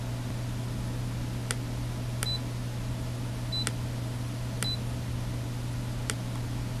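Lowrance HDS touchscreen fishfinder/chartplotter giving key clicks as its screen is tapped: five sharp clicks spread over a few seconds, three of them followed by a short high beep. A steady low hum lies underneath.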